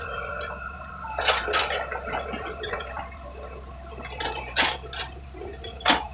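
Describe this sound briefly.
Excavators running at work, a steady engine drone under irregular sharp clicks and metallic knocks.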